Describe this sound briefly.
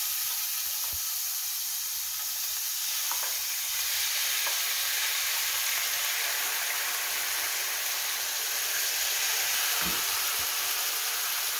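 Diced raw chicken breast sizzling steadily in hot oil in a frying pan as more pieces go in and are stirred with a wooden spoon, with a few light knocks.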